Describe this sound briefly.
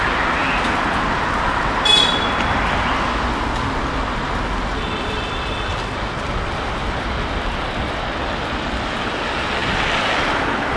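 Steady road traffic noise, with a few short, high-pitched beeps now and then.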